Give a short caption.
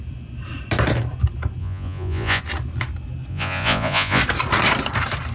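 A felt-tip pen scratching faintly on notebook paper.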